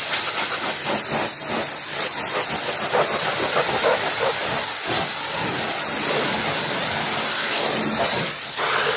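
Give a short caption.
High-pressure washer jet hissing steadily as it blasts mud off a truck's chassis, tyre and wheel rim, with water spattering.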